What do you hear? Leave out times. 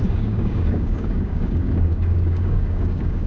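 Nissan Patrol Y60 engine running steadily as the 4x4 drives off-road, a low continuous drone.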